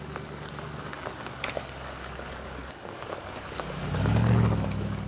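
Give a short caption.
Lexus GX470's V8 engine running steadily as the SUV drives along a gravel track, tyres crackling over the stones.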